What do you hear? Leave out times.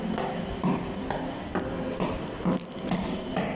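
Footsteps on a hard tiled floor.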